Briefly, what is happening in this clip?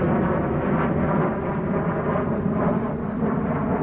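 JASDF F-15J fighter's twin turbofan engines, a steady jet roar as it flies a display pass.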